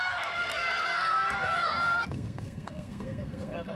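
Several high-pitched young voices shouting together in one long sustained cheer as a goal goes in, cut off abruptly about two seconds in. After the cut come quieter outdoor pitch noise and a few scattered shouts.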